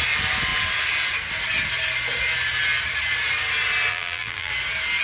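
Stick-welding arc on steel rebar, a steady hiss with a few brief breaks.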